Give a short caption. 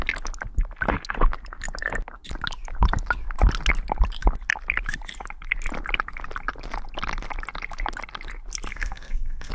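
Slime squished and kneaded close to binaural microphones: a dense, irregular run of wet squelches and crackling pops.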